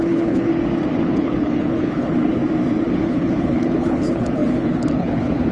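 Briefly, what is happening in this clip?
Jet engines of a Boeing 787 running as it is pushed back by a tug: a steady jet roar with a high whine.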